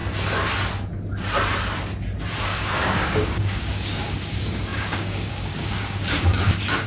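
Floor being swept: soft, repeated swishing strokes over the floor, with a few light knocks and clicks near the end.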